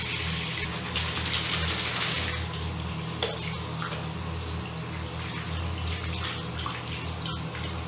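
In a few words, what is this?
shower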